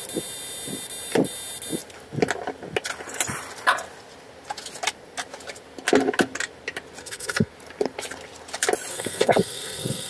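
Transformer soldering gun switched on and soldering a wire to a small motor's terminal: a steady high hiss with light ticks about twice a second. It cuts off about two seconds in, leaving scattered small clicks and rustles of wires being handled. The hiss starts again about nine seconds in.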